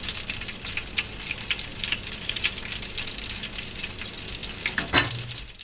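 Breaded oysters deep-frying in lard, a dense steady crackle of small pops, with one louder pop about four and a half seconds in. The sound fades out near the end.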